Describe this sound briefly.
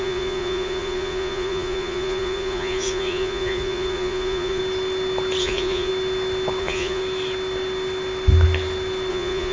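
A steady, even hum that holds one pitch throughout.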